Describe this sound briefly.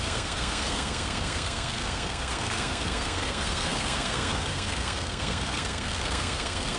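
Heavy rain pelting the roof and windshield of a moving vehicle, heard from inside the cab as a steady hiss over a constant low rumble.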